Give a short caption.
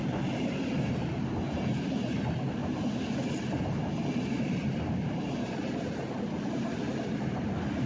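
Passenger train passing close along the platform.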